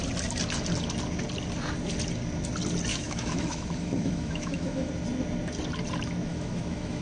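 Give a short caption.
Water splashed and rubbed by hand around the inside of a painted clay bowl, a light continuous wet swishing with small clicks.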